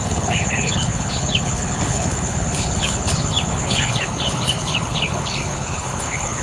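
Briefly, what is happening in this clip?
Outdoor countryside ambience: a steady high-pitched insect buzz with many quick bird chirps coming in bunches, over a low steady rumble.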